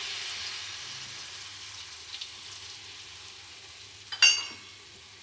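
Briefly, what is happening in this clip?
Egg-and-wheat-flour batter sizzling as it is poured into hot oil in a non-stick kadhai.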